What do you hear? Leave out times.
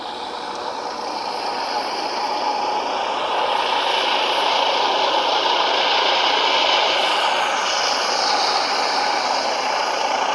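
Helicopter engine and rotor noise growing steadily louder as it comes in low to land close by, with a shifting, sweeping hiss in the upper range.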